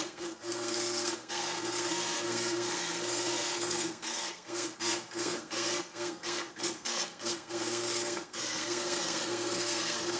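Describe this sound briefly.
Calcomp 565 drum plotter drawing, its stepping motors making a steady buzz that is broken again and again by short pauses as the pen and drum move in short strokes.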